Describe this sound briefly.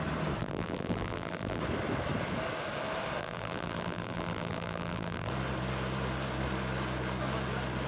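Quad bike (ATV) engine running while riding over sand, with wind rushing over the microphone.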